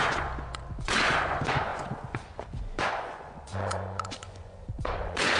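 Shotgun fired four times, at irregular gaps of one to two seconds, each blast trailing off in a long fading echo.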